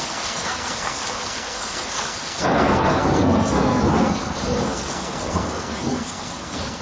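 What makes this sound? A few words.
thunderstorm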